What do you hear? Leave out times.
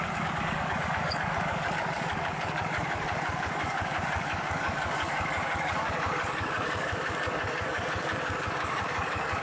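Kubota RD85 hand tractor's single-cylinder diesel engine running steadily with a rapid, even beat.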